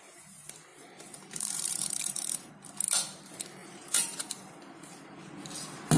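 Ricoh 500G rangefinder camera's film-advance and shutter mechanism worked by hand: a rasping, ratcheting stroke about one and a half seconds in, then three sharp clicks, the loudest near the end.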